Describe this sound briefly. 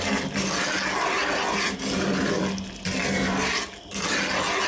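Wooden spoon scraping and stirring around a cast iron skillet of butter and brown sugar cooking into caramel, a continuous rasping rub with brief breaks.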